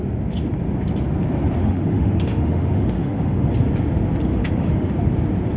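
Wind rumbling on the phone's microphone, with small sharp clicks scattered through it.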